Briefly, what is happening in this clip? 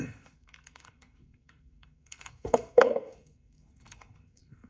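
Hands handling a 3x3 speed cube and a white cardboard box on a stone countertop: scattered clicks and rustles.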